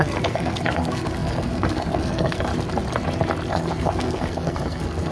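Pot of pork sinigang soup boiling, with many small bubbles popping irregularly over a steady simmer.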